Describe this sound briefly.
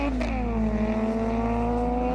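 A BMW and an Audi Coupe Quattro 2.2 turbo launch off the drag-strip start line and accelerate hard.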